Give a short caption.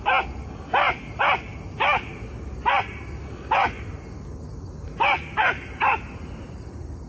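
Young rabbit hound pup baying on a rabbit's scent trail while running it in cover: about a dozen short, sharp barks in uneven bunches.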